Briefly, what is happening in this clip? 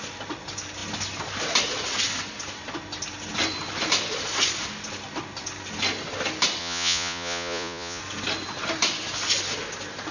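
Rotary premade-pouch packing machine running.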